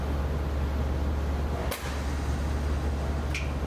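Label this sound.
grinder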